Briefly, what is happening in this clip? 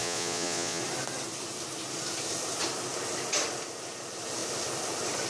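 Hose spray of water hitting a locomotive's steel roof and cab, a steady hiss with a low steady hum underneath.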